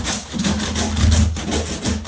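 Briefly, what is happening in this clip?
Hand meat saw cutting through a moose's rib bones in quick, steady back-and-forth strokes.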